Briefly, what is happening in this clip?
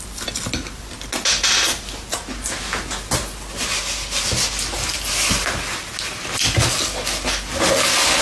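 A person eating rice by hand: chewing, with scattered clicks and scrapes of fingers and food against a plate.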